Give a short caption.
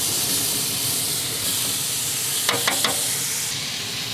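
Oil-marinated chicken pieces sizzling on the hot grates of a pellet grill over direct flame: a steady hiss.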